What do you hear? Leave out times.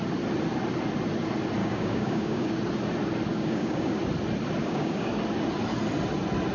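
A New York City Subway R188 train pulling into an underground station: a loud, steady rumble of wheels on rail as the cars run past.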